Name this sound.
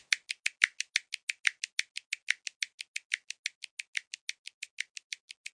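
ticking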